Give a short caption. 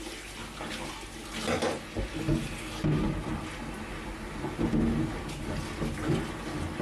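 Kitchen tap running into a stainless steel sink while dishes are rinsed, with the knocks and clinks of crockery against the sink.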